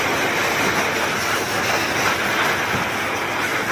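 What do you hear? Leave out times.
Steady, loud rushing noise of a fire hose's water stream spraying from the nozzle.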